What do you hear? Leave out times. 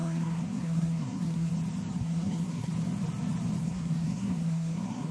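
Steady low mechanical hum, even in level.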